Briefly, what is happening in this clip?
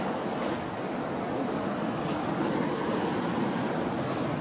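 Ocean surf breaking and washing through shallow water: a steady rush that swells and eases with the waves.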